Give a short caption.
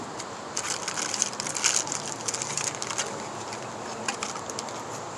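Plastic inner bag and cardboard box of plant food crinkling and rustling as they are handled.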